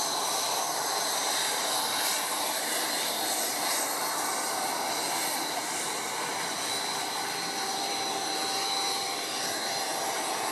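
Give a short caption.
BAE Hawk T1 jet trainers' Rolls-Royce Turbomeca Adour turbofans running at taxi power, a steady jet whine over engine rumble.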